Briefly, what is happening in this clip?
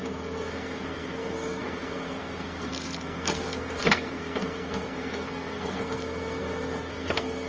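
John Deere compact utility tractor's diesel engine running steadily under hydraulic load as its backhoe bucket levers a stump and root ball out of the ground. Sharp cracks and snaps of roots and wood breaking are scattered throughout.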